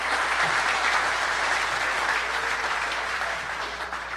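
Audience applauding, the clapping fading off near the end.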